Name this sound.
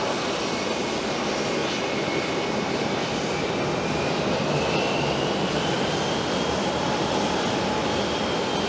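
jet engine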